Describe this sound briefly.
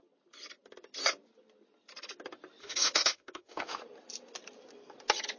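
Cordless drill driving screws into 18 mm plywood shelf partitions in short, sudden bursts, with knocks and clicks of the tool and boards between them.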